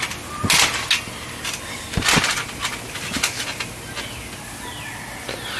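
A few thumps of someone jumping and landing on a trampoline mat, about a second in and again around two seconds in, then faint bird chirps near the end.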